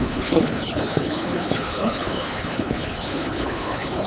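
Wild birds calling around a lake: many quick, high chirps throughout, with a few lower, short calls among them.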